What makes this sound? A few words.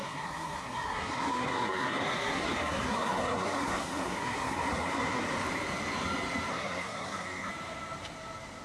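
tram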